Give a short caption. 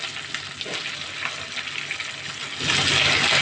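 Spices and mustard paste sizzling in hot mustard oil in a non-stick pan while a silicone spatula stirs them.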